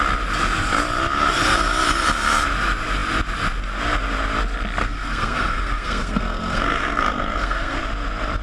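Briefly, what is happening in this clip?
Sport ATV engine running under throttle while riding, its pitch rising and falling as the rider works the throttle, with wind rumbling on the microphone.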